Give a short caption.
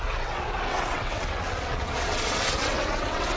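Pair of JetCat P-400 turbine-powered 1:2.7 scale L-39 Albatros model jets flying past.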